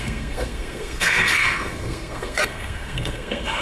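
Stainless steel bowls and utensils clattering on a steel tray as noodles are portioned out, with a short scraping clatter about a second in, a sharp clink about two and a half seconds in, then lighter ticks.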